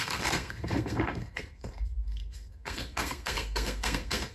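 Tarot cards being shuffled by hand: quick card slaps and riffles, settling into an even run of about four slaps a second in the second half, over a low rumble.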